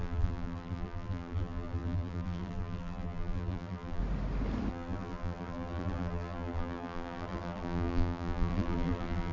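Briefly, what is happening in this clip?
Street traffic.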